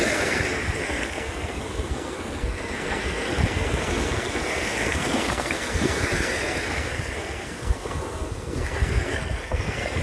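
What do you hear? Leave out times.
Small sea waves washing in over wet sand at the shoreline.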